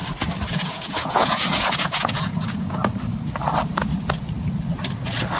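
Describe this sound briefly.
Footsteps crunching in snow, irregular crunches and sharp clicks as the person filming and the dogs walk.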